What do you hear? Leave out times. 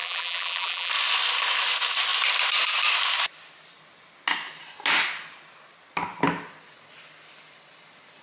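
Bulgogi sizzling in a frying pan on a gas stove.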